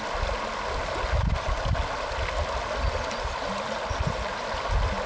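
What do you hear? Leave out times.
Shallow creek water running steadily over a rocky riffle, with a few low thumps on the microphone.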